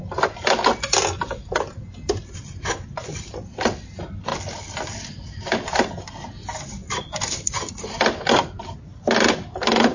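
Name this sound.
toy garbage truck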